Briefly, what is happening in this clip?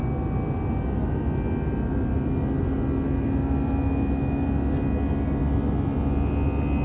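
Airbus A319's CFM56 jet engines heard from inside the cabin: a steady, loud drone with a few faint whining tones held above it.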